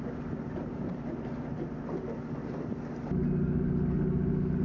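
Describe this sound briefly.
A sightseeing ship's diesel engine.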